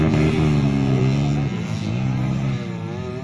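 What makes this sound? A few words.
dirt bike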